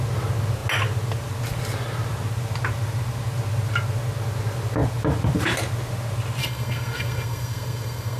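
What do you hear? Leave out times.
A wooden craft stick and a plastic measuring spoon clicking and knocking against a bowl while a gold slime mixture is stirred. The taps are scattered.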